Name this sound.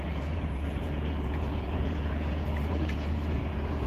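airplane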